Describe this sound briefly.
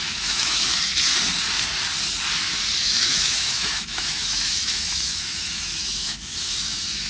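Shower spraying water in a steady hiss, rinsing off leftover stickiness.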